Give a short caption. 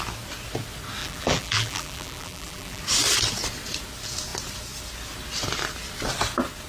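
Cardboard earbud box and its paper insert being handled: scattered light taps and clicks as the box and inner tray are moved.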